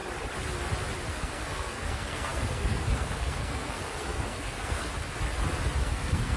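Steady rushing splash of a tall jet fountain falling back into a pond, with wind buffeting the microphone in low gusts that grow heavier in the second half.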